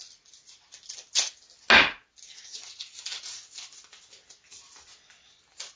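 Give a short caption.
Green painter's tape being pulled off its roll and torn in a few short rips.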